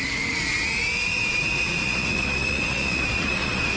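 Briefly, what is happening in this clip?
FPV quadcopter's motors and propellers whining: several close pitches waver up and down together as the throttle changes, over a steady low rush of wind.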